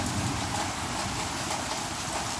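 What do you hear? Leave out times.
Heavy rain pouring down in a steady hiss on the yard and flooded ground, a torrential downpour.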